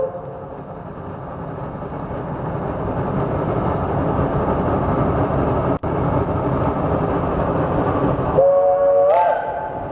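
Steam locomotive approaching, its exhaust growing steadily louder as it works toward the camera. Its chime whistle, several notes at once, cuts off just at the start, sounds again for about a second near the end with its pitch sliding up as it opens, and starts once more right at the close.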